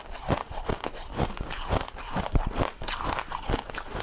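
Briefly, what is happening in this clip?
Crushed ice being bitten and chewed in the mouth, picked up close by a clip-on microphone: a dense, continuous run of crisp crunching cracks.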